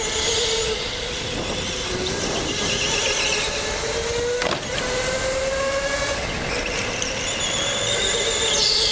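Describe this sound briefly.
Electric go-kart motor whining at speed.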